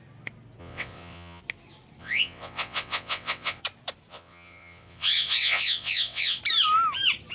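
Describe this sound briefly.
Indian ringneck parakeet calling: sharp squawks here and there, short rising whistles, and two quick runs of rapid clicking chirps.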